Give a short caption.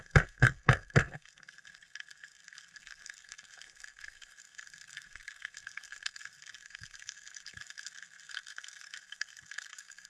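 Underwater crackling: a steady fine clicking and ticking of the sea heard through the camera housing.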